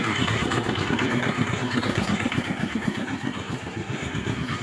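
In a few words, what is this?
engine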